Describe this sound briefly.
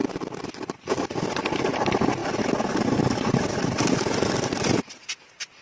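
Steady scraping on the bare wood of a classical guitar's top where the bridge was glued, as the old glue and residue are worked off the bridge footprint.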